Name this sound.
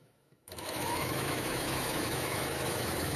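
sewing machine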